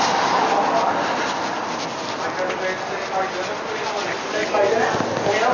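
Footsteps on a paved pavement over steady street background noise, with faint voices in the last few seconds.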